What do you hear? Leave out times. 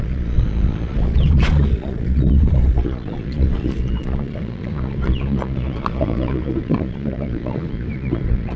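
Steady wind rumble on the microphone and water lapping around a kayak, with scattered light clicks and knocks of rod and spinning-reel handling.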